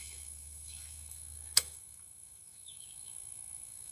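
Steady high-pitched insect drone over faint outdoor background, with one sharp click a little under two seconds in and a few faint bird chirps near the middle.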